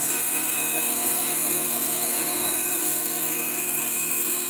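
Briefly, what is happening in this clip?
Bosch Aquatak 125 electric pressure washer running steadily: the motor and pump hum under the hiss of the high-pressure water jet striking concrete.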